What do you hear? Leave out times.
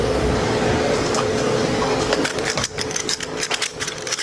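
Metallic-finish Cyclone Boys 3x3 speed cube being turned fast in a timed solve.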